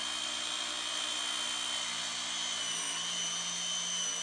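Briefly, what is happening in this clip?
A single sharp knock.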